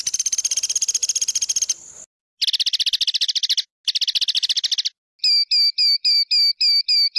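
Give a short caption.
An edited medley of songbird calls and songs, cut together in quick succession.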